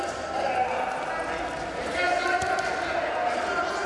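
Voices shouting over the bout, with a few dull thuds of wrestlers' feet and bodies on the wrestling mat as they grapple in a clinch.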